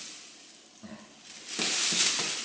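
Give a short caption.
Thin plastic shopping bags rustling and crinkling as hands dig through them, in three bursts.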